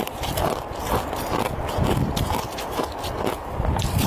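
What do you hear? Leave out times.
Packed snow and thin sheet ice being bitten and chewed close to the microphone.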